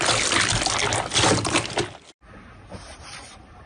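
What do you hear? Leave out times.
Slime squished by hand: a dense, loud crackling as a finger presses green bead-filled slime.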